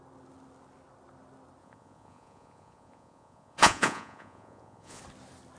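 A .22 Gamo Magnum Gen 2 break-barrel air rifle fires a single H&N slug about three and a half seconds in: one sharp crack with a brief ring. A smaller crack follows a fraction of a second later, the slug's solid impact on a water-filled can.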